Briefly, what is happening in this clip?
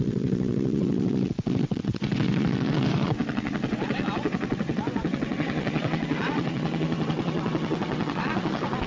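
Bell UH-1 "Huey" helicopter flying low, its two-bladed main rotor beating in a fast, even pulse over a steady engine hum.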